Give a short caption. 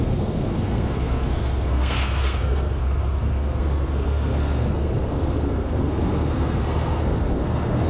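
MAN LE 280 B 4x4 truck's diesel engine running as it drives along a gravel road, heard from the cab roof with wind buffeting the microphone and tyre rumble underneath.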